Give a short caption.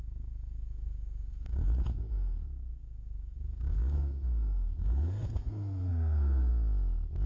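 Audi S1's turbocharged four-cylinder engine heard at its twin tailpipes, revved several times while standing, each rev falling quickly back down.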